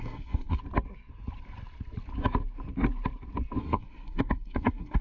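A scuba diver climbing a ladder out of the water: water splashing and dripping off him, with many irregular small splashes and knocks.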